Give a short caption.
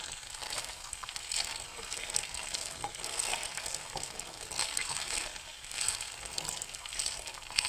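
Underwater water noise picked up by a boat-mounted underwater camera.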